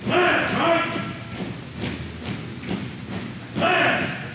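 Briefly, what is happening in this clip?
A file of police recruits marching in step on a hard floor, their footfalls thudding in a steady rhythm.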